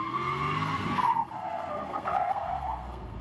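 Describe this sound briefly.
Chevrolet Camaro being driven hard.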